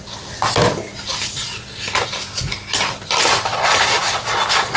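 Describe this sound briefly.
Small white cardboard accessory box from a new phone being handled and opened.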